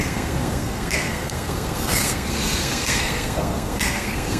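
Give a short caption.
Finger snaps setting the tempo before a jazz band starts to play.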